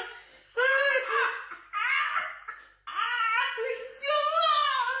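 A woman laughing hard through a mouth guard, in four long high-pitched bursts.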